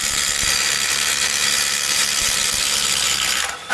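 Milwaukee M12 Fuel second-generation impact driver (2553-20) hammering under heavy load as it bores a 7/8-inch three-flute self-feed bit through a wooden board. It stops near the end, then gives one brief further burst.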